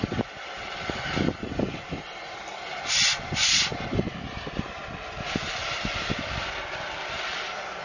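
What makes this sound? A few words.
cutting torch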